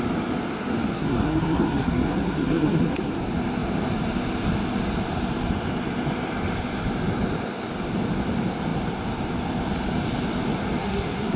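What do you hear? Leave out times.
Steady drone of aircraft engine noise with a constant low hum, and a low rumble that swells and fades.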